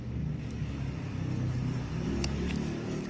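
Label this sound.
metal instruments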